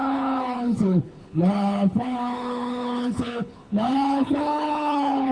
La Chapelle, Paris, France - hymne des sans papiers et des réfugiés
demonstration & talks following the intervention of the police against the migrants rue Pajol.